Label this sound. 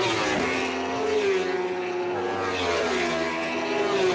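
racing motorcycle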